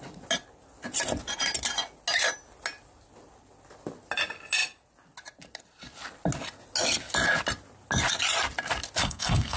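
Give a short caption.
Wooden pestle and metal spoon knocking and scraping against a clay mortar while mixing a pounded banana salad with shrimp.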